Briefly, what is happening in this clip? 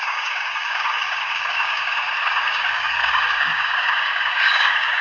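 OO gauge model class 03 diesel shunter running on track with its DCC sound decoder playing diesel engine sound through the model's small speaker.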